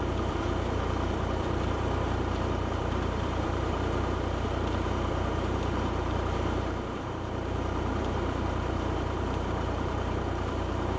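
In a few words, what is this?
tractor engine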